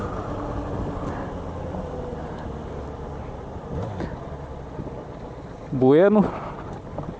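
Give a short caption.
Yamaha XJ6 motorcycle's inline-four engine running at a steady cruise, with wind on the microphone.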